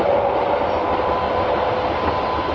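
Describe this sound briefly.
Rhaetian Railway electric locomotive and red passenger coaches on the metre-gauge Albula line.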